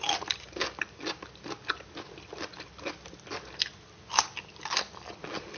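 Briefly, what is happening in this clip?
A person chewing and crunching raw shrimp pickled in fish sauce and fresh raw vegetables close to the microphone, with wet mouth clicks and crisp bites scattered throughout.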